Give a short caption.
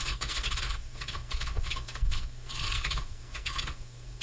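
Typing on a computer keyboard: a fast, uneven run of key clicks over a low steady hum.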